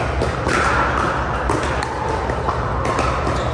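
Pickleball paddles hitting plastic pickleballs: sharp pops at uneven intervals, about two a second, over background chatter and a steady low hum.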